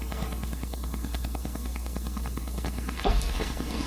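Room tone with a steady low hum and faint noise. About three seconds in there is one sudden short thump.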